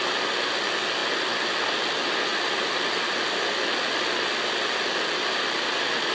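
Steady static hiss from a CB radio's speaker, squelch open, with no station transmitting on the channel.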